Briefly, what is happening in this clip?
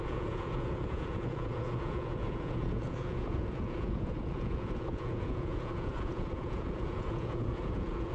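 Steady wind rush and road noise on a road bike's onboard GoPro at race speed, with a low steady hum underneath.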